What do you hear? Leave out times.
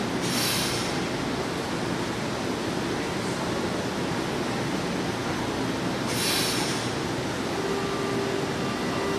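São Paulo Metro Line 1 train running in an underground station: a steady dense rumble.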